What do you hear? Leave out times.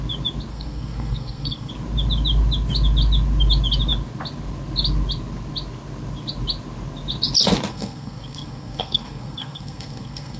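Silver Laced Wyandotte chicks peeping faintly in many short, high chirps.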